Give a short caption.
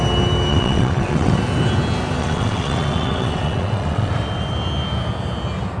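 Loaded coal cars of a freight train rolling slowly past: a steady low rumble of wheels on rail, with thin high wheel squeals coming and going.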